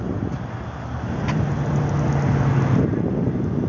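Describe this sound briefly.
Wind rumbling on the microphone.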